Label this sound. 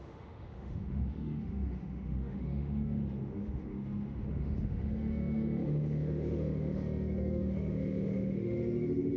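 car engine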